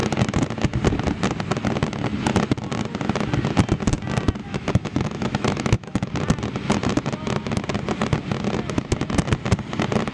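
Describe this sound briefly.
Aerial fireworks shells bursting in a dense, continuous barrage of bangs, many going off close together.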